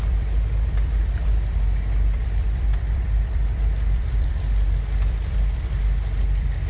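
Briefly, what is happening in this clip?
Ford Bronco's engine running at low revs as it crawls through snow, a deep steady rumble.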